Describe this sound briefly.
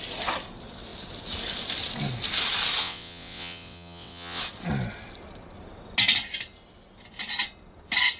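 Metal cooking utensils being handled and set down.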